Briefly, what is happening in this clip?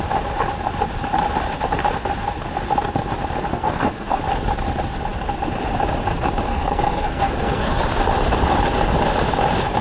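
Snowboard base sliding over snow.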